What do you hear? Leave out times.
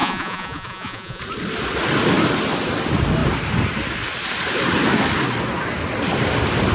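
Small waves breaking and washing up the sand at the shoreline.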